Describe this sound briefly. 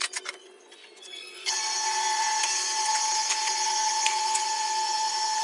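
Benchtop drill press running with a steady whine.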